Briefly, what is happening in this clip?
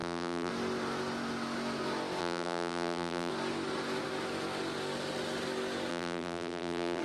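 Old pickup truck's engine running hard at high revs as it pushes through a mud bog pit, loud and steady.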